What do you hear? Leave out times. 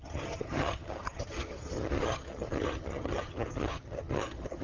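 Close-miked chewing and crunching of a mouthful of dry black seeds, mixed with a scoop scraping through the heaped seeds in a metal tray: a dense, continuous run of small crackles and scrapes.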